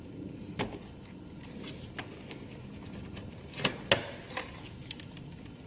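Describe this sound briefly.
Hands and a hand tool working on a car's plastic and rubber air intake duct and hose clamp in the engine bay. Irregular clicks, scrapes and rubbing go on throughout.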